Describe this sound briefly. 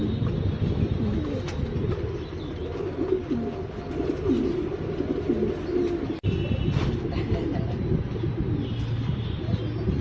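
A flock of fancy pigeons, fantails among them, cooing continuously with many coos overlapping.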